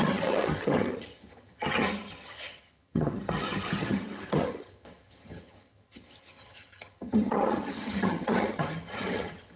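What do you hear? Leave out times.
3-ply plywood nesting apple boxes being slid into one another, wood rubbing and scraping on wood with knocks as each box seats.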